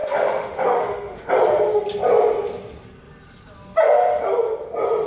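Dogs barking in a shelter's chain-link kennels, in three stretches with a short lull about two and a half seconds in.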